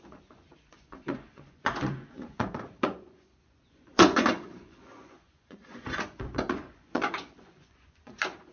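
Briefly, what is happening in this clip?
Irregular clunks, knocks and rattles of gear being handled in a cargo van's bare metal load space, as a hose and a tie-down strap are moved around a tank.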